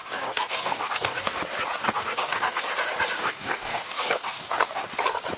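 Siberian huskies panting as they walk, mixed with footsteps and rustling on a grassy dirt trail.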